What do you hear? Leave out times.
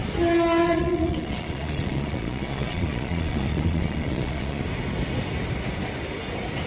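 An Indian Railways electric locomotive hauling a goods train sounds its horn in a series of blasts.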